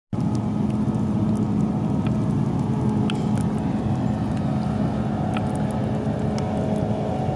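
Steady low outdoor rumble with a faint steady hum and a few faint ticks.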